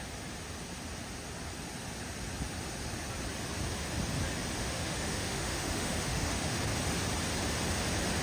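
Waterfall pouring down a cliff into a rock pool: a steady rush of falling water, growing louder about three and a half seconds in.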